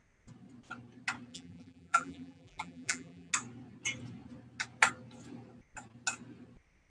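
A utensil clicking and scraping against a stainless steel mixing bowl as a thick eggplant mash is stirred, with irregular sharp taps about once or twice a second over a faint steady low hum.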